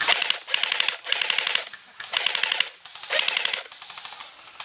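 Airsoft PPSh replica firing in five short full-auto bursts, about one a second, each a quick rattle of rapid shots.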